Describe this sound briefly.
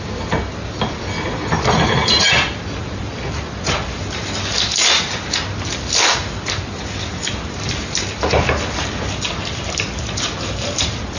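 Scattered clicks and knocks from handling and adjusting a small tripod shooting rest: its cradle and leg parts tapping and snapping.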